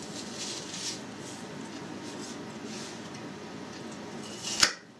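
Kitchen knife peeling and cutting an onion: light scraping and rustling, then one sharp knock of the blade striking the cutting board near the end.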